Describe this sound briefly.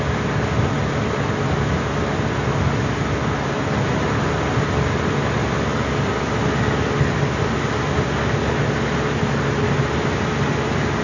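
Speedboat engine running steadily at cruising speed, holding an even pitch, over the rush of water and wind as the boat moves.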